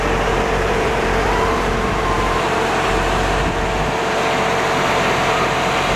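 An engine running steadily: a loud, even hum with a steady mid-pitched tone over it.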